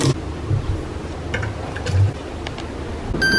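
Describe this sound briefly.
Plastic protein shaker bottle shaken hard.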